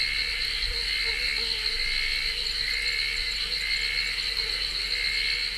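Chorus of insects: a steady high buzz with a lower chirp repeating over and over, and a faint lower wavering call beneath.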